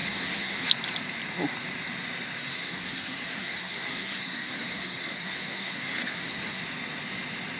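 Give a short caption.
Gas camp stove burner hissing steadily under a pot of chicken broth that is bubbling at a boil, with a few light knocks.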